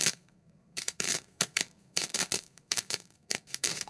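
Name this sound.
clicking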